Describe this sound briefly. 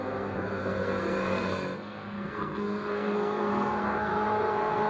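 Small four-cylinder 1300 cc touring race cars (Lada and Zastava) running at full throttle past the trackside, several engines overlapping. Their engine notes climb in pitch as they accelerate, with brief drops at the gear changes.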